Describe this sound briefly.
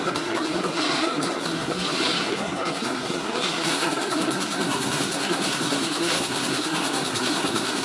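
Lift concrete mixer running steadily, its engine and turning drum making a continuous mechanical drone, with a few short clatters as pans of stone aggregate are tipped into the drum.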